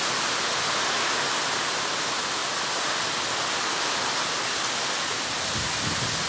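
Torrential rain pouring down on the street and the shop awning: a loud, steady hiss, with a low rumble rising under it near the end.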